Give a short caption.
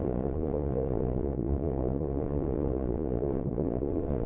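Tokyu 9000 series electric train running at a steady speed: a steady rumble of wheels on rails, with faint steady tones under it.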